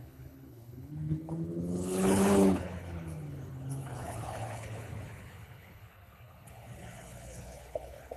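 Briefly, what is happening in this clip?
Road traffic passing through an intersection, heard from a stopped, silent electric motorcycle.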